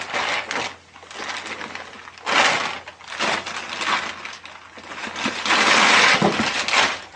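Plastic packaging crinkling and rustling in several bursts as a backpack is handled and pulled out of its clear plastic wrap.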